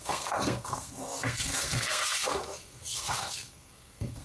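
Loose sheets of printed paper rustling and crinkling as they are handled and turned over, in a few short crackles with a longer rustle about one and a half seconds in.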